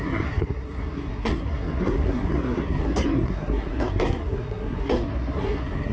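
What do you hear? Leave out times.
A New York City subway train of R46 cars pulls into an elevated station and brakes to a stop. It grows steadily louder as it approaches, with its steel wheels clicking over the rail joints and brief wheel and brake squeals as it slows.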